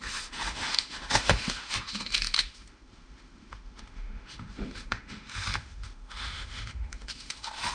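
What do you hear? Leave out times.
Strips of 50 mm masking tape being peeled off a wooden panel coated in dry acrylic paint: a dry tearing rasp that comes in several bouts, with small crackles as the tape lifts.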